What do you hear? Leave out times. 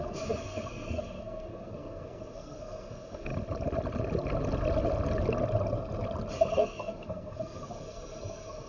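Scuba diver breathing through a regulator, heard through the camera's underwater housing.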